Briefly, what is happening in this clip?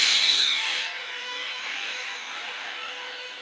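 Arc welding on a stainless steel tube joint with a stick electrode.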